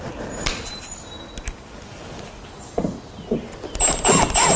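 Milwaukee cordless driver motor starting about four seconds in with a high whine, stuttering on and off briefly as it drives a Torx Plus bolt back into the hood fairing. Before that, a sharp knock and a few light clicks of the tool being handled.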